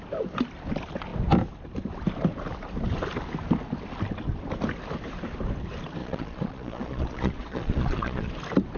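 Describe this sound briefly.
Kayak paddling: paddle blades dipping and splashing in lagoon water at an uneven pace, with wind buffeting the microphone.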